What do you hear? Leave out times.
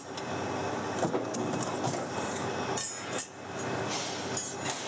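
Metalworking machinery running with a loud steady din, with scattered metallic clinks and knocks, dropping away briefly a few times.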